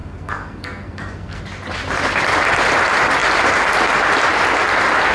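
Audience applauding: a few scattered claps at first, then full applause from about one and a half seconds in.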